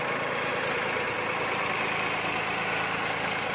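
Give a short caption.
1969 David Brown 780 Selectamatic tractor's three-cylinder diesel engine idling steadily.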